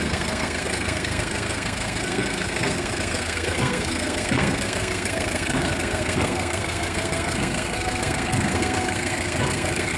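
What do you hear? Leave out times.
Compact farm tractor's engine running steadily while it is driven up ramps onto a truck bed.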